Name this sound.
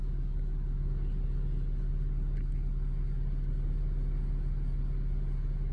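goose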